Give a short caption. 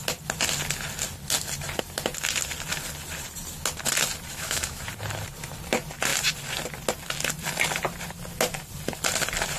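Soft pearly gym chalk blocks being crushed and crumbled by hand into powder: a continuous, irregular run of dry crunches and crackles.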